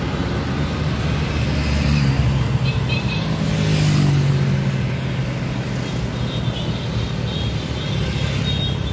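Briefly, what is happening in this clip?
Caravan traffic: vehicle engines running steadily.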